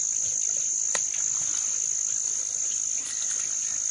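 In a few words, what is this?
insects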